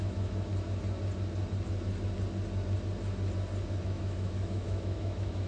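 Induction cooktop running: a steady fan hiss over a low hum that pulses several times a second, cutting off suddenly near the end.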